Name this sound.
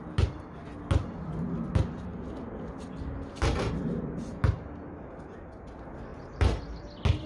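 basketball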